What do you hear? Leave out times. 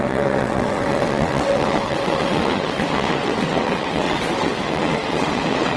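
Indian Railways diesel DEMU sounding its multi-tone horn in one long unbroken blast that grows louder as the train approaches, warning traffic at a level crossing left open.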